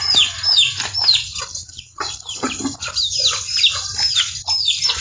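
Chickens with chicks peeping: a run of short, high, falling peeps, two or three a second, that stop shortly before the end.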